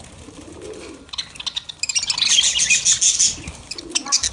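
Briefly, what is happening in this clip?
A flock of budgerigars chirping and chattering busily while feeding, with wings flapping now and then as birds fly in. Short, low, cooing calls run underneath the chatter.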